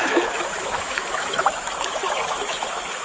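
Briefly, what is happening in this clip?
River current flowing and rippling close by, a steady wash of water with small scattered splashes and ticks.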